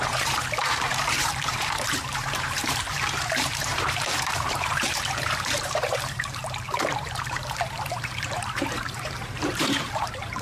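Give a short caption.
Water trickling and splashing as a Bazooka gold sluice is rinsed out into a plastic gold pan in a creek, with a few sharper splashes along the way.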